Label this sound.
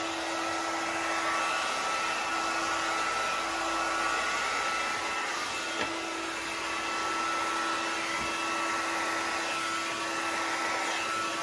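hair dryer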